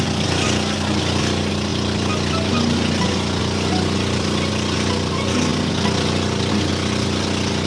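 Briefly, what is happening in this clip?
Engine of a motorized bangka boat running at a steady speed, an even drone.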